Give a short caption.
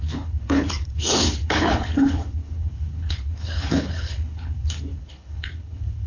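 Close-up chewing and wet mouth sounds of a person eating spicy noodles and momo, broken by a few sharp clicks, over a steady low hum.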